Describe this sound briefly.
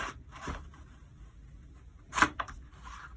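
A sheet of A4 paper crackling and rustling as it is folded and creased by hand: a few short crisp sounds.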